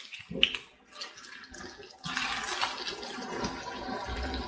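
Potato cutlets sizzling in hot oil in a frying pan, with a few sharp clicks of a steel spoon against the pan as they are turned. The sizzle grows louder and steady about two seconds in.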